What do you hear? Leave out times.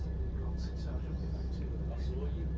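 Train passenger door opening after its button is pressed.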